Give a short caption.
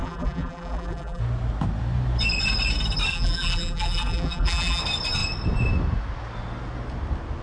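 Metal double doors squealing on their hinges as they are pushed open.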